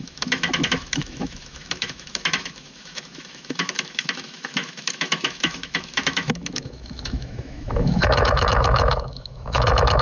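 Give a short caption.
Paintball markers firing in rapid strings of shots.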